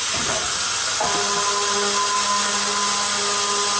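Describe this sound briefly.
High-speed metal-cutting circular saw machine working on thick-wall tube.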